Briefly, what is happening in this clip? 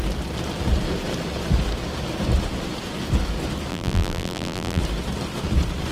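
Steady rain on a windscreen, with slow windscreen wipers sweeping back and forth.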